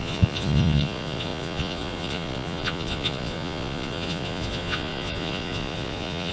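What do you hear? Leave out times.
Underwater ambience picked up through a camera housing.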